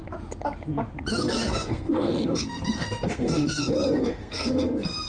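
Poodle play-growling while a rubber chicken squeak toy gives many short, high, wavering squeals in quick succession, starting about a second in.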